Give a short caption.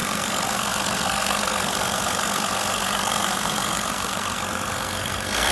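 Toyota 1HD-FTE 4.2-litre straight-six turbodiesel of a Hino Liesse II bus idling steadily, heard with the engine cover open.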